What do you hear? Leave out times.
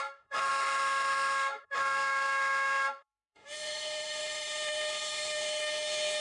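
A series of different train horns sounding one after another, each a chord of several steady tones: four short blasts.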